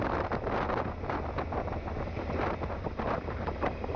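Wind buffeting a motorcycle-mounted camera's microphone at riding speed, in uneven gusts, over a low steady drone from the motorcycle.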